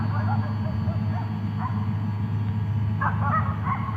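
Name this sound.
dog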